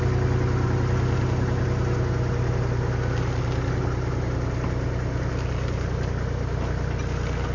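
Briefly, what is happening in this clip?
An engine idling steadily.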